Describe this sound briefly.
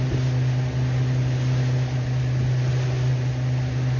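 A boat engine running steadily: one low, unchanging drone with overtones, over a hiss of wind and water.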